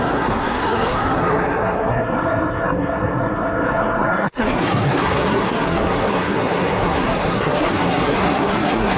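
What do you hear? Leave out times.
River rapids rushing and splashing close around a whitewater kayak as it runs through white water, a steady dense roar of water.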